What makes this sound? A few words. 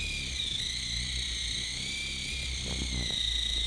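model helicopter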